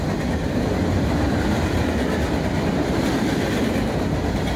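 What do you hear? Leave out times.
Freight train cars rolling past close by: loud, steady noise of steel wheels running on the rails under double-stack intermodal cars, boxcars and a covered hopper.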